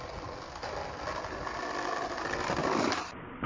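Skateboard wheels rolling over concrete, growing louder as the board approaches, then a single sharp clack of the tail popping an ollie near the end.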